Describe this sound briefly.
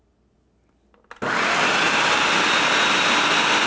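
Food processor motor grinding a wet herb sauce of parsley, capers, anchovies and olive oil.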